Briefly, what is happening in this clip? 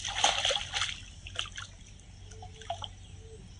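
A fish trapped in a cast net thrashing at the surface of pond water.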